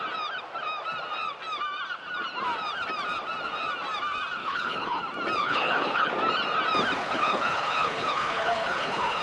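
A flock of birds calling continuously, many short, repeated calls overlapping one another, over a steady background hiss.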